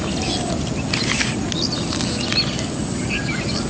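Outdoor background noise: a steady low rumble with a few faint, short chirps and ticks scattered through it.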